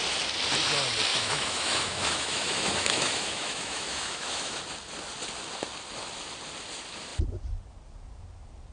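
Footsteps shuffling and rustling through dry fallen leaves as two people walk with a long dead pole, growing slowly fainter as they move away. It cuts off abruptly about six and a half seconds in, leaving a much quieter low rumble.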